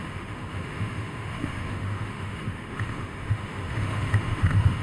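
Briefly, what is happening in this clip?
Snowboard sliding through powder snow with wind on the camera microphone.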